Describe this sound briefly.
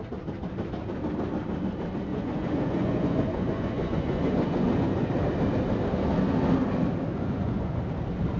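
LNER B1 steam locomotive 61306 Mayflower passing close by.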